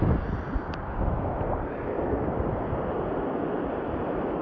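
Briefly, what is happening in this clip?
Surf breaking and washing up the shore in a steady rush.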